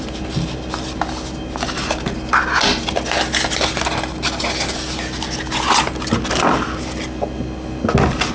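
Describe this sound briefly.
Clear plastic shrink-wrap being torn and peeled off a small cardboard filter box.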